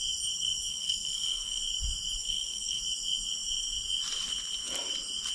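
Night insects, crickets, chirring steadily in several high, even tones, with a faint low rumble underneath and a sharp click near the end.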